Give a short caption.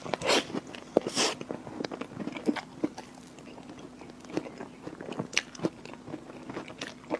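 Close-miked eating sounds: a person biting and chewing mouthfuls of Oreo-topped cream cake, with scattered soft crunches of the chocolate cookie and wet mouth clicks. A low steady hum runs underneath.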